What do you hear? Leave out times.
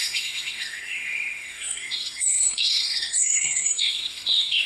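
Birds chirping and singing: many quick, high chirps and trills in overlapping bursts, with a few brief lulls.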